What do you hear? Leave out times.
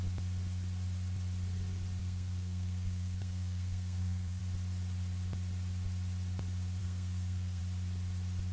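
Steady low electrical hum.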